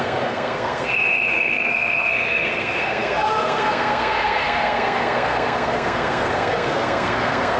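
A referee's whistle gives one long steady blast about a second in, lasting about two seconds: the long whistle that calls the swimmers up onto the starting blocks. Underneath, the steady murmur of the crowd in the pool hall.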